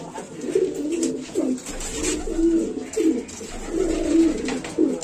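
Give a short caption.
Several Madrasi high-flyer pigeons cooing in their loft, low overlapping coos repeating throughout.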